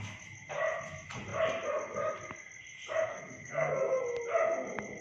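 A dog barking repeatedly, about one short bark a second.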